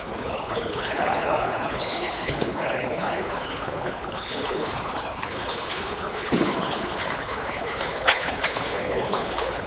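Table tennis ball clicking off rubber paddles and the table top during a rally, sharp quick ticks that come thickest in the second half, the loudest about six and a half seconds in, with a reverberant hall behind them.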